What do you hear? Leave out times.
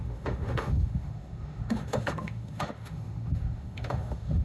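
Wooden hive frames clacking and knocking against each other and the wooden box as they are handled and slid into place: irregular sharp knocks over a steady low rumble.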